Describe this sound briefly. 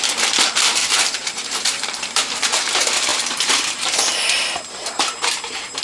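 Aluminium foil crinkling and crackling as it is pushed and worked by hand inside a cut-open plastic soda bottle.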